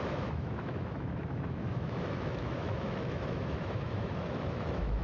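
Space Shuttle main engine test-firing on a test stand: a loud, steady rushing noise over a deep rumble, the rumble growing heavier near the end.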